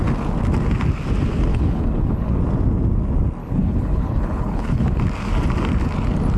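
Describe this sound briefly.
Steady wind noise on the microphone of a handlebar camera, over the low rumble of mountain bike tyres rolling on broken, patched asphalt.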